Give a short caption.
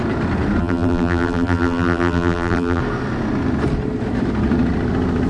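Bass boat's outboard motor running steadily as the boat goes under way, with wind rushing over the microphone.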